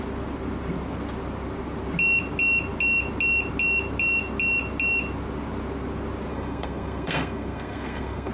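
Retekess TD158 guest pager beeping eight times in a quick, even series of short high beeps, with no vibration buzz: its vibration mode is switched off. A single knock follows near the end.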